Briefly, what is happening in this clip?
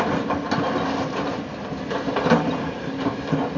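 Kobelco 220 hydraulic excavator's diesel engine running steadily while its bucket digs and scrapes through broken rock, with irregular clattering and cracking of stones knocking together, a few loud knocks standing out.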